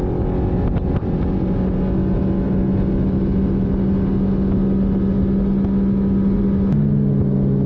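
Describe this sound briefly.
Bass boat's outboard motor running under way.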